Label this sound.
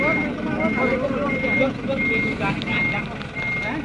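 reversing alarm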